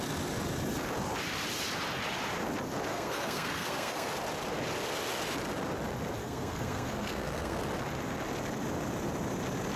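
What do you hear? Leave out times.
Wind rushing over the microphone of a moving quad bike (ATV), with the quad's engine running underneath.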